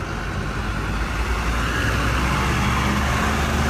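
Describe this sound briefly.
Radio-controlled model truck's sound module playing a diesel truck engine: a steady idle.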